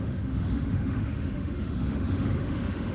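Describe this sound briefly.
Double-stack intermodal freight train's well cars rolling past: a loud, steady rumble of steel wheels on the rails.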